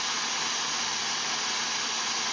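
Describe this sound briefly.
Hand-tightened keyless drill chuck clicking and rattling as it is closed around a rod.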